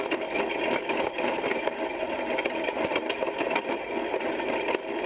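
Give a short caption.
Hay rake rattling steadily as it is towed through the field, its steel frame and tines clattering, with a tractor engine running underneath.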